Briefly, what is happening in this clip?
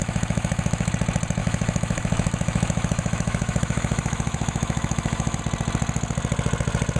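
Tecumseh single-cylinder engine on a 1998 Yard Machine chipper/shredder running just after a one-pull cold start. It holds a steady speed.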